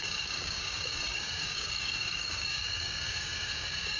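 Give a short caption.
CAT 235 excavator at work: a steady high whine from its hydraulic drive over a low rumble. The whine dips and rises in pitch several times as the load changes with the digging movements.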